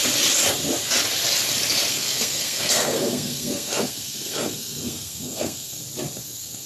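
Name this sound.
gas jet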